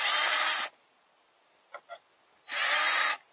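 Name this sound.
cordless drill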